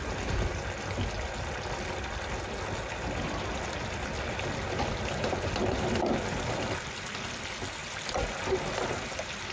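Curry sauce with chicken pieces simmering in an aluminium pan on a gas hob as it is brought to the boil: a faint steady bubbling hiss broken by a few louder pops, the loudest a little past the middle.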